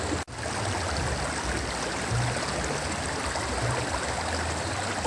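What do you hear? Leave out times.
Shallow river flowing and rippling over rocks.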